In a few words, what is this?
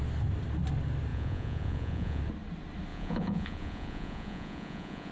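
spray paint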